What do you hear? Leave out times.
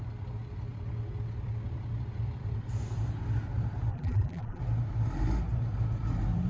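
Diesel truck engines straining against each other in a truck tug-of-war: a deep steady engine drone under repeated revs that rise and fall several times.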